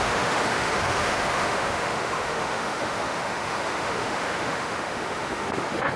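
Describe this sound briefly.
Rough Atlantic surf breaking against a harbour breakwater: a steady rush of waves and spray with wind.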